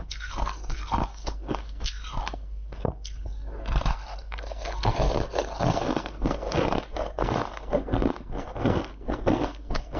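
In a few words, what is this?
ice chewing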